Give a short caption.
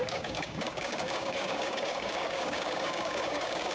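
A large crowd in the stands clapping and shouting together, a dense, steady wash of many claps and voices.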